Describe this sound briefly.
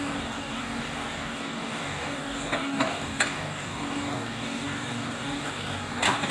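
Heavy diesel engine running steadily.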